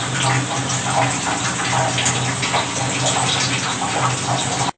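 Curry gravy with freshly added fish masala sizzling and bubbling in an oiled frying pan on a gas stove: a steady hiss over a low hum, with a few small ticks. It breaks off for a moment near the end.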